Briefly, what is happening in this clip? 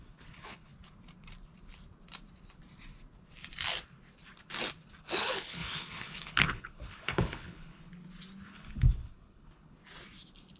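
Nylon webbing straps being handled and pulled through plastic buckles: irregular rasping swishes of webbing sliding through hardware, with scattered clicks and a few sharp knocks of buckles and straps set down on a cutting mat.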